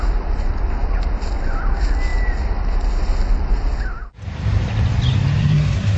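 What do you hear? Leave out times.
Outdoor background of a steady low rumble with short, faint bird chirps scattered through.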